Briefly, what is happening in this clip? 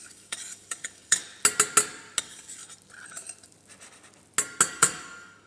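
Metal spoon stirring butter and brown sugar in a stainless steel saucepan.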